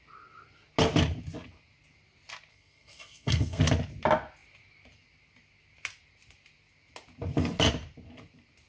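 A screwdriver blade prying at the plastic housing of a Bosch PSR Select cordless screwdriver, making sharp plastic clicks and knocks in several short clusters, the loudest about a second in and near the end.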